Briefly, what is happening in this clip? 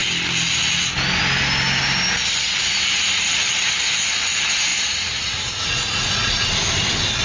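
Poultry scalding machine running, its 1.5 hp electric motor and gearbox turning the wire drum with a steady mechanical rubbing noise.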